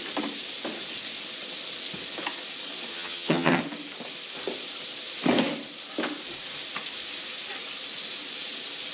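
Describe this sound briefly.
Steady hiss, like rushing water, from work on a kitchen sink drain line clogged with grease. Scattered sharp knocks and clatters punctuate it.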